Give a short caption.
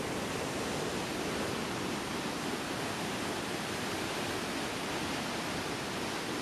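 Magog River in high flood, white water rushing through the gorge and pouring over a concrete dam spillway.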